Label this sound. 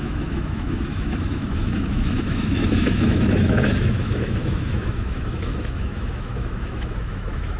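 rumble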